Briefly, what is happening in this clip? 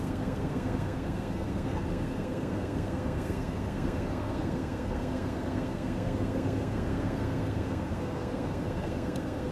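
Steady road noise of a car driving, heard from inside the cabin, with a faint steady hum under it.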